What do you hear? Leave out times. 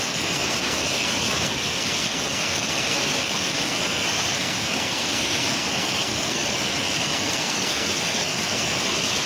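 Rows of jacquard power looms weaving sarees together in a weaving shed, making a loud, steady, unbroken din.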